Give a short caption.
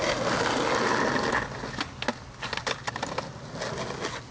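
Skateboard wheels rolling over pavement.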